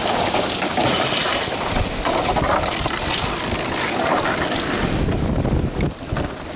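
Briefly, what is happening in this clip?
Heavy wind-driven rain pouring down on pavement in a severe thunderstorm, a dense steady hiss.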